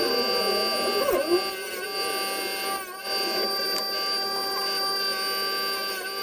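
Electric disc sander motor running with a steady whine made of many tones. Its pitch sags briefly a few times as a small wooden piece is pressed against the spinning sanding disc.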